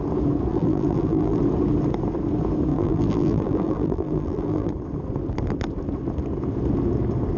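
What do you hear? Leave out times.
Steady rumble of wind and road noise from riding a handlebar-mounted ride along the road, heavy in the lows.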